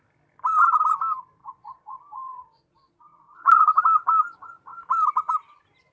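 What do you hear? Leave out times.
Zebra dove (perkutut) cooing: phrases of quick, rolling coo notes, repeated again and again with short pauses between them.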